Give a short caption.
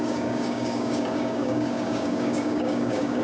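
Otis traction elevator cab travelling upward: a steady running hum with a few faint ticks.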